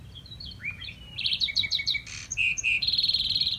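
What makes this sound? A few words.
bird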